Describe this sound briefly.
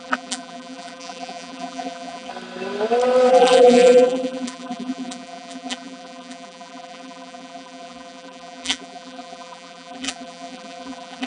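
Small clicks and ticks of fine copper jumper wire and a soldering iron being handled on a phone mainboard, over a steady electrical hum.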